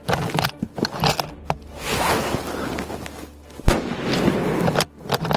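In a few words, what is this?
rifle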